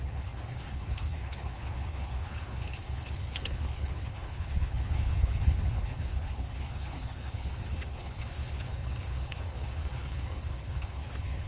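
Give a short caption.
Steady low rumble of wind on the microphone, with a few sharp clicks from a manual caulking gun's trigger and plunger as sealant is squeezed along an RV window seam.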